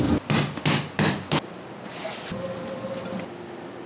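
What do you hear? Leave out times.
Bakery work sounds.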